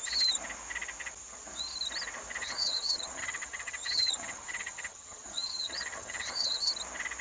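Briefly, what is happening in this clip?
Animal calls.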